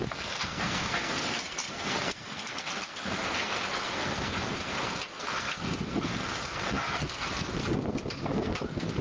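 Heavy rain and hail pelting down in a loud, continuous downpour, with many small sharp hits through it.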